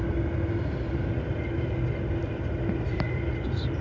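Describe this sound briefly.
Distant jet aircraft on approach, heard as a steady far-off rumble, with a constant low hum and a few faint clicks.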